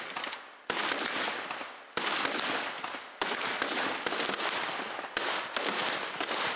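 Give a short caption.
Gunfire on a shooting range.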